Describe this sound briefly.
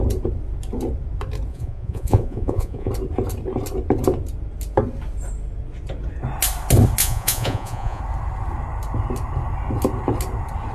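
A wooden spoon stirring a thick cocoa and condensed-milk mixture in a steel saucepan, with repeated clicks and scrapes as the spoon knocks against the pan.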